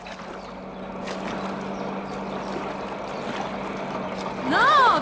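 Water rushing and splashing around a rowing boat as the oars pull through it, growing gradually louder. Near the end a voice calls out loudly.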